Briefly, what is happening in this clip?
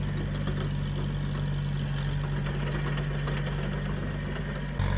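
Heavy diesel engines of bulldozers running steadily at a constant pace.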